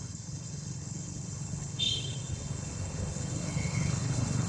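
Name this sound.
vehicle engine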